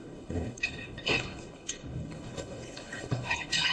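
Metal fork and spoon scraping and clinking faintly against a ceramic plate of rice, a few scattered clinks with a small cluster near the end.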